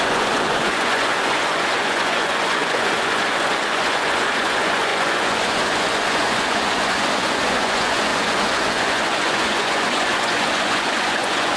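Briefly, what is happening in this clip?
Shallow stream running steadily over rocks.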